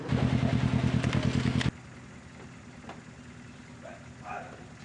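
Motorcycle engine running loud and close with a rapid, even pulsing for about a second and a half, then cutting off abruptly. After that a motorcycle idles steadily and more quietly.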